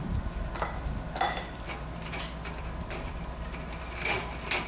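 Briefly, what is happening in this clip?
Baked butter cookies being picked off a perforated metal baking tray and set into a glass bowl.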